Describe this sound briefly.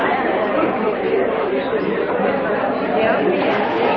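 Many people talking at once: a steady babble of party conversation, with no single voice standing out.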